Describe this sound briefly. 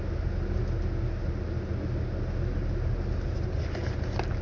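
Steady low hum of running machinery, with scattered faint clicks and taps from eating and handling a plastic drink cup.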